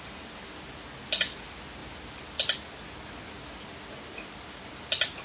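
Three faint computer mouse clicks, each a quick double tick, about a second or more apart, over near silence.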